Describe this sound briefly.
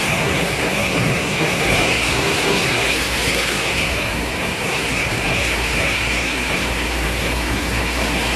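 Belanger/MacNeil car wash tunnel equipment running: water spraying and cloth brushes spinning against a car, a steady rushing noise with a faint hum.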